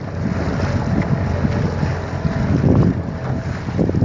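Wind buffeting the microphone over choppy river water slapping against a small boat's hull, with heavier slaps about three seconds in and again near the end.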